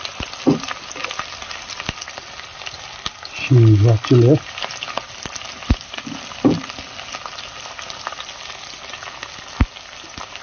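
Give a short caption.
Sliced onions sizzling steadily as they fry in oil in a metal pot, with a spoon clicking and scraping against the pot now and then as they are stirred.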